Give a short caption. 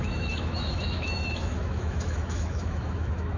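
Birds chirping in the background over a steady low rumble.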